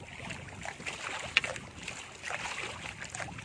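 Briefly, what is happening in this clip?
Paddle strokes and water splashing and dripping around a small outrigger canoe.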